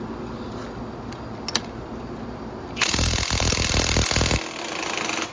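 Milwaukee M18 Fuel 2767-20 1/2-inch high-torque impact wrench hammering on a rusty bolt, working to break it loose. After two light clicks, a burst of rapid impacting lasts about a second and a half about two and a half seconds in, then runs on more weakly for under a second before stopping.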